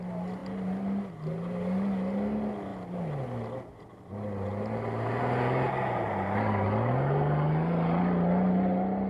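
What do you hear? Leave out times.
Off-road 4x4's engine revving hard on a sand track. Its pitch rises and falls several times.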